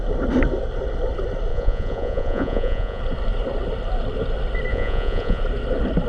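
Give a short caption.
Underwater sound of a diver working a lakebed.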